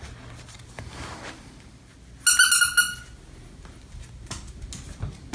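Squeaky cheeseburger dog toy squeaked in a rapid run of about six short, high squeaks, about two and a half seconds in. Faint taps follow near the end, from the puppy's paws on the hardwood floor.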